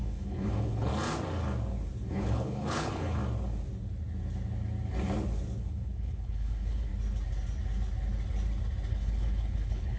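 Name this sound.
car engine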